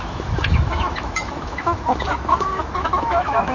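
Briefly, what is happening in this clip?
Hens clucking while eating rice from a stainless steel bowl.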